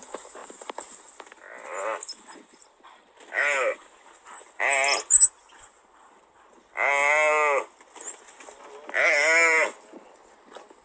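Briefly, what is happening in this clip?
Gemsbok (oryx) bleating in distress as African wild dogs feed on it alive.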